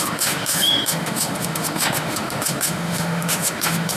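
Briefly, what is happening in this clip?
Bricks being laid in wet cement mortar by hand.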